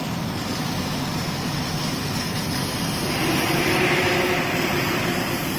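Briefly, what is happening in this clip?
JQ1830 CO2 laser fabric-cutting machine running with its exhaust fan: a steady rushing noise.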